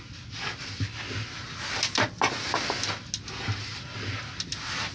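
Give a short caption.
Long thin wooden rolling pin (oklava) rolling over a thin sheet of dough on a floured wooden board: repeated swishing strokes, with a few sharp wooden clacks.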